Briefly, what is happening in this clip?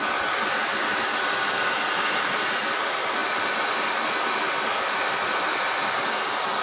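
Philips hair dryer running steadily: a continuous rush of air with a thin, steady whine above it.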